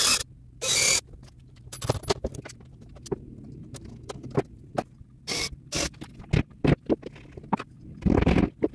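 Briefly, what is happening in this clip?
Scattered handling noises from tools and materials.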